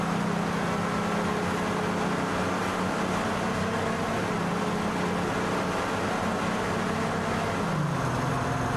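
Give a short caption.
Detroit Diesel 6-71 two-stroke diesel in a Seagrave fire engine, heard from inside the cab while driving: the engine pitch falls as the truck eases off, with two brief clicks.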